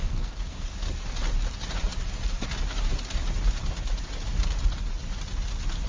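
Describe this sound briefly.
Heavy storm rain pelting a car, a dense hiss with many sharp hits on the body and glass, over a steady low rumble.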